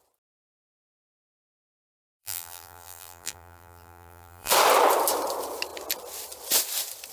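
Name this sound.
shotgun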